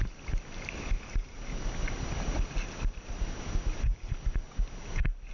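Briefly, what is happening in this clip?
Kayak paddle strokes splashing and sloshing in lake water, with irregular low thumping rumble on the action camera's microphone.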